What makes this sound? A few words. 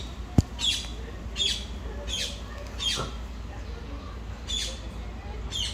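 bird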